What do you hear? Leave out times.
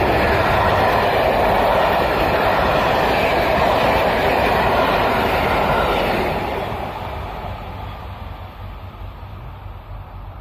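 A PKP Intercity SU4210 diesel locomotive and its passenger coaches passing through at speed.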